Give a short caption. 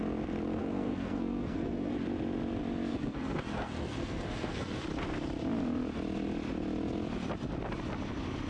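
KTM dirt bike's single-cylinder engine running under way, its pitch rising and falling with throttle and gear changes.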